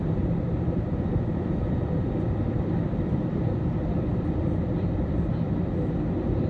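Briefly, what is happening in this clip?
Airbus A320 cabin noise on approach: a steady rumble of engines and airflow, heaviest in the low range, with a faint steady hum above it.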